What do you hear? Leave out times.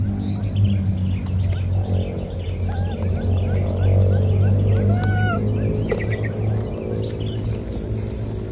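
Outdoor ambience of small birds chirping in quick repeated notes, over a steady high-pitched drone and a steady low hum.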